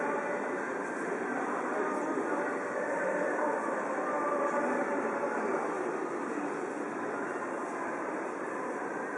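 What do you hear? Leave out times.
Steady din of a busy city street crossing: a dense murmur of many voices over a continuous low traffic rumble, with no single event standing out.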